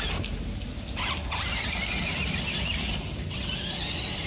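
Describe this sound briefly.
Hot Wheels RC Terrain Twister's small electric motors whining as its screw-shaped auger wheels churn pool water, a steady high whine over splashing.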